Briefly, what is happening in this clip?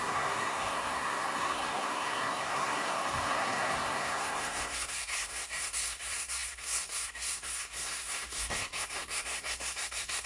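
Hand-sanding of dried filler with a sanding sponge.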